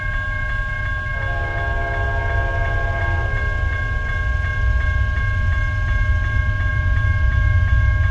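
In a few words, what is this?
crossing bell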